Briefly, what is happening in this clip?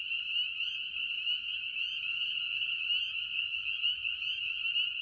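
Dense, steady chorus of spring peepers: many frogs giving high, piping peeps that overlap into one continuous shrill.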